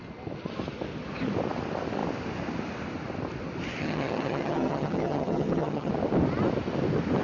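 Small sea waves lapping and splashing close around the microphone, with wind buffeting it.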